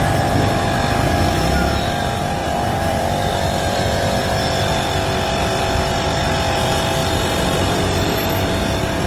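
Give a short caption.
Steady street noise of motor traffic running, with engine tones that slowly rise and fall.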